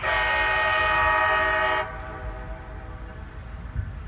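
Air horn of CSX SD40-3 locomotive No. 4289 sounding one steady blast of just under two seconds, starting just after the opening and cutting off sharply. A low rumble from the train runs underneath.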